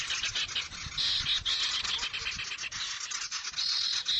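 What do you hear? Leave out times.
Recorded calls of a female common iora (sirtu/cipoh) played as a bird lure: dense, rapid chirps and short falling whistles, repeated with only brief gaps.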